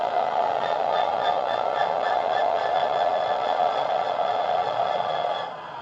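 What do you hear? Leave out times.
Model-railway sound decoder playing a Class 66 diesel locomotive's engine sound through a small tablet speaker, with the locomotive standing still. The engine sound runs steadily.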